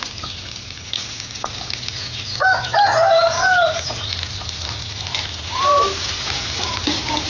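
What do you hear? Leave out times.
Small dried fish and shallots sizzling in hot oil in an aluminium wok, with sharp clicks and scrapes of a knife and a metal spatula.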